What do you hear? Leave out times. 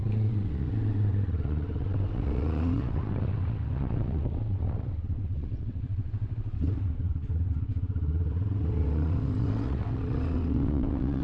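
Benelli TRK 702 parallel-twin motorcycle engine pulling away and accelerating. The engine note climbs, drops at each gear change and climbs again, heard from the rider's position on the bike.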